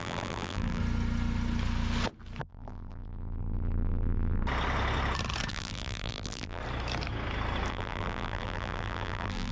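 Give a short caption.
A vehicle's engine running low while its tyre rolls over and crushes plastic toys, with sharp cracks and crunches as the plastic breaks.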